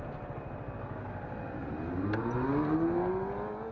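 Honda CBR125R's single-cylinder four-stroke engine pulling under acceleration, its note rising steadily over the last two seconds, with wind rush on the bike-mounted microphone.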